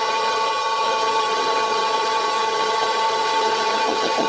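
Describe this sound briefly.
Old Karger metal lathe running under a cut, a steady whine made of several fixed tones over a hiss, as a tool bit turns down a hard metal workpiece.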